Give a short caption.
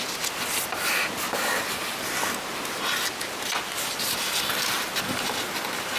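A small square sheet of paper being folded and creased by hand: soft rustling and rubbing of paper and fingers, broken by a handful of sharp crisp clicks as folds are pressed flat.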